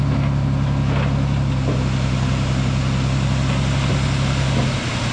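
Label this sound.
truck engine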